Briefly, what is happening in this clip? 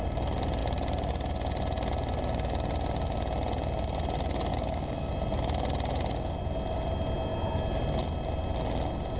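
Helicopter in flight heard from inside the cabin: a loud, steady drone of rotor and engine.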